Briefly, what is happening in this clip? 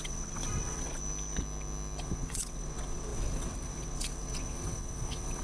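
Close-miked eating sounds of a sticky black rice cake: chewing, biting and wet mouth clicks and smacks repeating throughout. A steady low hum and a faint high-pitched whine run underneath.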